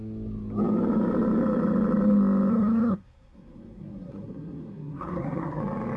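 Camel calling: two long, rough calls, a strange sound. Each starts softer and swells louder, and the first breaks off about three seconds in.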